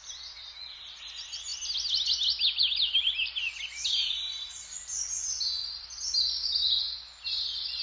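Birdsong: dense runs of quick, high chirps and trills going on almost without a break, fading out near the end.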